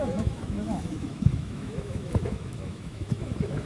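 Indistinct voices of several people talking at a distance, with a few sharp knocks in the middle.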